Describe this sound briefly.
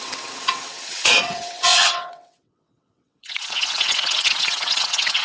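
Bean sprouts and vegetables sizzling as they are stir-fried in a cast-iron wok.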